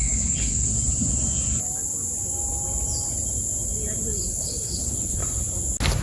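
Forest insects droning steadily at a high pitch.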